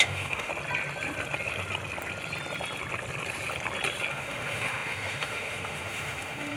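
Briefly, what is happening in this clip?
Curry gravy simmering in an iron kadai over a wood fire, a steady bubbling hiss, with a few sharp clicks.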